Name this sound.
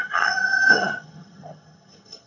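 rooster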